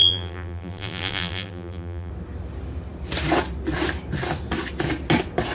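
Plastic donut cutter pressed down through soft dough onto floured parchment paper: a brief high squeak at the start, a rustle, then a run of short rustling, scraping strokes, two or three a second, with one sharp knock among them.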